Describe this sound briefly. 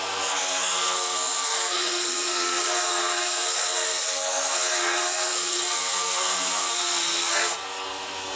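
Mini wood lathe's small DC motor switched on and running with a steady whine. A small hand chisel scrapes the spinning fir blank in repeated bouts of cutting.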